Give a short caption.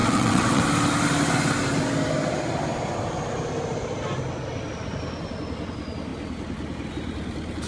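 Road traffic passing close by: car and bus engines running as vehicles drive past.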